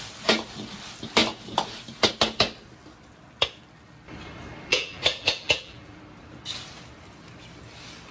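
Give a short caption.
Metal ladle clanking and scraping in an iron wok while tossing dried chilies with lobster, crab and chicken wings in a stir-fry.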